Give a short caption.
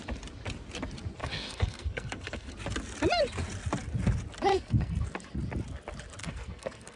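Running footsteps on pavement with a leashed dog trotting alongside, a fast run of thuds and clicks.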